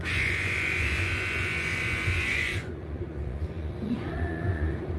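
Electric pet grooming clippers buzzing steadily, then switching off or lifting away after a little under three seconds.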